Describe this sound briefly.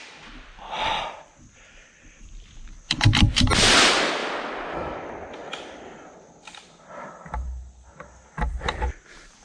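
Gunshots in woodland.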